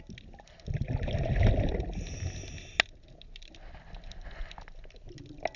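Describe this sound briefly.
Underwater gurgling.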